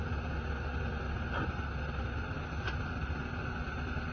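Hyundai R210W-7 wheeled excavator's diesel engine running steadily while the hydraulic boom and arm lift the bucket, with two light knocks about a second apart midway through.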